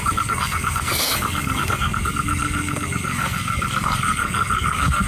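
Frogs calling in a steady, rapidly pulsing chorus, with a thin high trill above it and a brief rustle about a second in.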